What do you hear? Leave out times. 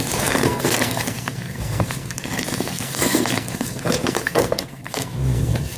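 Brown paper and clear packing tape on a parcel crinkling and tearing as it is pulled open, in irregular crackly spurts with a few short pauses.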